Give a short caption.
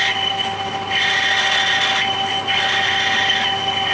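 Metal lathe parting off a small bronze valve part: a steady hum.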